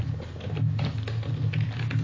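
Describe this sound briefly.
Computer keyboard typing in irregular runs of quick keystrokes, with a couple of brief pauses.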